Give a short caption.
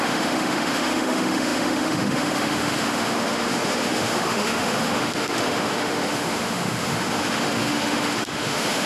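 Water washing against shoreline rocks with wind on the microphone, under a steady low engine hum.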